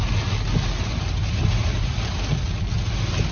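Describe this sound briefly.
Heavy rain falling on a moving car, heard from inside the cabin over the steady low rumble of tyres on the wet highway.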